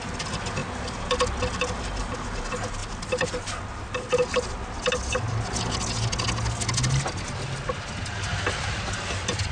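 Thin spring roll wrapper batter crackling faintly in a hot nonstick frying pan, with a few sharp clicks and taps, the clearest about one and a half, three and a half and five seconds in, as a plastic slotted spatula works the wrapper loose from the pan.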